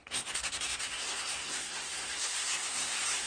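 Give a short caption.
Medium-grit sandpaper rubbed by hand over a painted canvas, sanding down raised blobs of dried acrylic paint.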